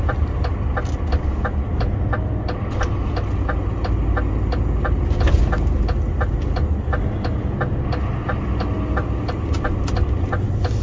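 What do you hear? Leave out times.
DAF CF 480 truck's diesel engine running steadily, heard from inside the cab, with a regular light ticking over the low engine rumble.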